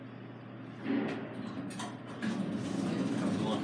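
Steady low hum of a Fujitec traction elevator car in motion, then people talking inside the car from about a second in.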